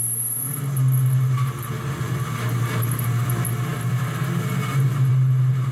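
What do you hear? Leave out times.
A 2.2 kW Chinese spindle on a DIY CNC router running a 6 mm four-flute TiAlN-coated carbide end mill through mild steel.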